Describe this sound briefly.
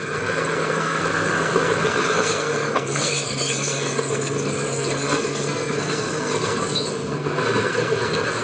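Heavy construction machinery running, its engine tone stepping up and down.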